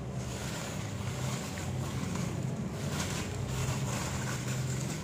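Black plastic bubble wrap rustling and crinkling as it is pulled open and handled, loudest about three seconds in, over a steady low hum.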